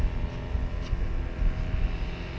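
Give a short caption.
A small engine droning steadily.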